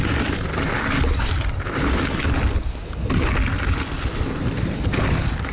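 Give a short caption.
Mountain bike rolling fast down a stony gravel singletrack: tyres crunching over loose stones, with a low, rising-and-falling rumble of wind buffeting the chest-mounted camera's microphone.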